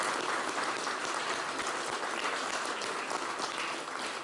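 Audience applauding, a dense, steady clapping that eases off slightly near the end.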